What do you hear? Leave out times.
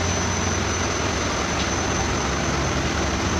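Loud, steady din of a ship's engine room with its diesel engines running: a deep hum underneath and a thin high whine held steady on top.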